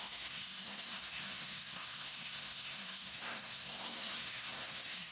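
Steady hissing noise with a low hum underneath, unchanging throughout.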